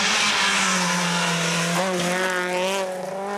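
Citroën C2 R2 rally car's 1.6-litre four-cylinder engine held at high revs as the car approaches and passes. The pitch stays mostly steady with a brief dip about two seconds in, over a hiss of tyres and loose gravel as it slides onto the dusty shoulder.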